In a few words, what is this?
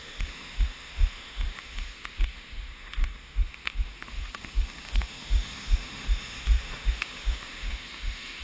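footsteps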